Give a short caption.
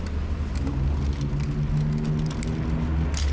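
Electric scooter ride along city streets: heavy wind and road rumble on the scooter-mounted microphone.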